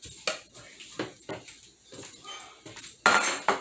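Metal spoon and stainless steel saucepan clinking and knocking: several light taps, then a louder clatter a little over three seconds in as the pot is handled on the counter.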